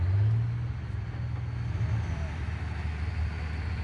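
Off-road trial truck's engine running at low revs as the truck crawls over the course; the engine note rises about half a second in, then eases back after about two seconds.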